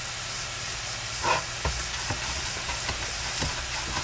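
Ground beef sizzling in a frying pan, a steady hiss, with a few light knocks from about one and a half seconds in.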